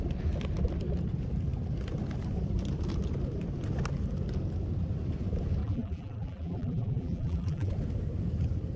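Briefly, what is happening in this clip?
A crowded flock of pigeons feeding at close range: a steady low cooing.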